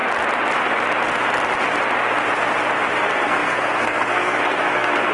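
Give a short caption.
Engine and propeller of a Grumman single-engine light airplane heard from inside the cabin in flight.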